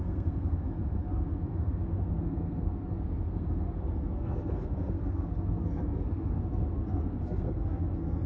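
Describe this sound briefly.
Road and engine noise inside a Toyota sedan's cabin while driving through a tunnel: a steady low rumble with a faint hum.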